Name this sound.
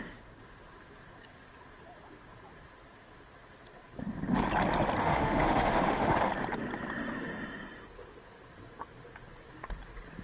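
scuba regulator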